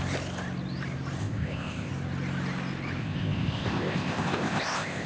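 Electric 1/8-scale RC buggies racing on a dirt track: their motors whine, rising in pitch as the cars accelerate, clearest about four and a half seconds in and again near the end, over a steady low hum.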